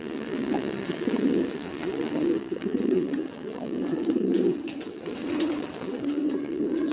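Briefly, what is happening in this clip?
Racing pigeons cooing continuously in a loft, several birds overlapping in a steady throaty chorus.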